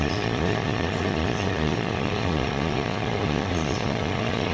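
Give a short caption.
GE dishwasher running mid-cycle.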